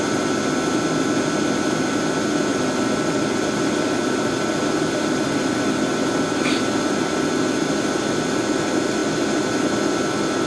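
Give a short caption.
Screen PlateRite 8100 platesetter running while it images plates: a steady machine whir with constant high whining tones from its spinning drum.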